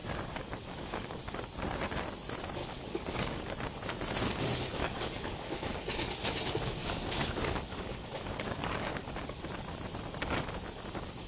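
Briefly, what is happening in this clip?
Passenger train running, heard from inside a moving coach: a steady rumble with irregular clatter of the wheels over the rails, and wind buffeting the microphone.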